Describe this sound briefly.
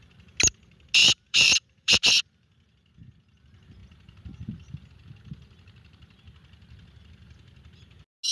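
Black francolin calling.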